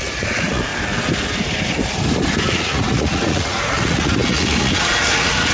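Air ambulance helicopter running on the ground with its main rotor turning: a steady turbine whine over an uneven low rotor chop.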